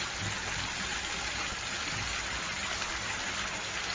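Oil sizzling steadily in a frying pan under chopped tomatoes, coriander leaves and garlic as they fry lightly, an even high hiss.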